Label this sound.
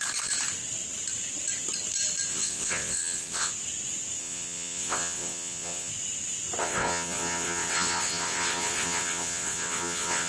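egg beating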